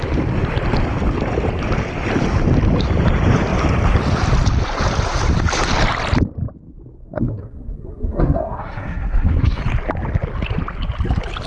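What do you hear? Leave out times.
Water splashing and sloshing right at the microphone of a camera strapped to a swimming golden retriever's back.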